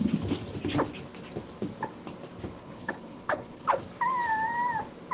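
One-month-old poodle puppies yelping with short, falling squeaks, then one drawn-out whine about four seconds in, with some rustling at the start.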